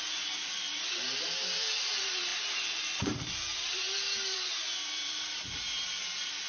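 400cc two-stroke motorcycle engine running on a test stand, its revs rising and falling gently in a slow wavering whine. A sharp knock about three seconds in.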